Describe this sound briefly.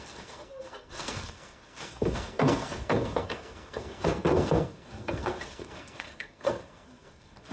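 Cardboard shipping boxes being handled, tipped and set down on a table: a string of thumps, knocks and scrapes.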